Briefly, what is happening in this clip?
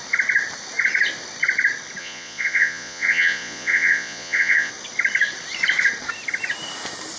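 Banded kingfisher calling.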